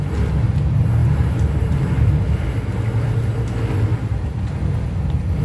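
Soba noodles in a pan of water at a rolling boil, giving a steady low rumble of bubbling, with a few faint clicks of the tongs stirring them.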